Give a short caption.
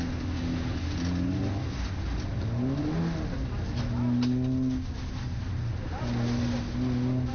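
Suzuki Swift Sport's 1.4 Boosterjet turbocharged four-cylinder engine running under hard throttle, heard from inside the cabin.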